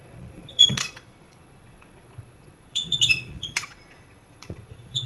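Pizza cutter wheel rolling through dough on a wooden board, in three bursts of strokes: short clicks and high squeaks from the wheel, with a low rumble of the blade pressing along the board under the later strokes.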